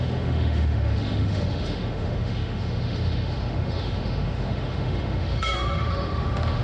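A bell struck once about five and a half seconds in, ringing out for over a second, over a steady low rumble and a regular clicking about twice a second.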